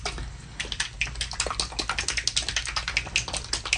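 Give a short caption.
Light, irregular clicking of the mixing ball rattling inside a paint pen as it is shaken to mix the paint.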